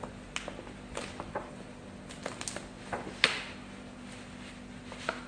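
Clear plastic film crinkling and crackling under handling hands, in irregular sharp clicks with one louder crack about halfway through. A steady low hum runs underneath.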